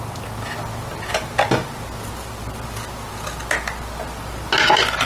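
Scissors snipping a strip of white paper to a point: a few faint, separate snips, then a louder cluster of clicks near the end.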